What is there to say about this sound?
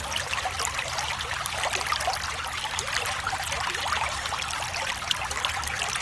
Soundscapes > Nature
r18 babbling brook
Field recording. Babbling brook in North Georgia, United States. Recorded April 7th, 2025, using iPhone 11, version 16.2, and Voice Memos application--no other microphones, mufflers, or modification or edits. Pure nature, pure sound.
babbling, brook, creek, flowing, gurgle, stream, trickle